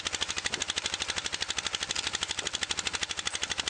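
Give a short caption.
John Deere Model MC crawler dozer's two-cylinder engine working under load as the crawler ploughs rough ground, its exhaust a fast, even popping beat.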